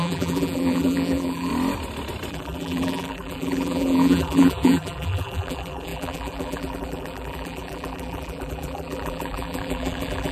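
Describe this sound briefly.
2022 KTM 300 XC's single-cylinder two-stroke engine being ridden along a wooded dirt-bike trail, heard close up from a phone mounted on the handlebars. The revs rise and fall again and again as the throttle is opened and closed.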